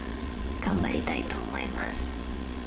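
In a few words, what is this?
woman's voice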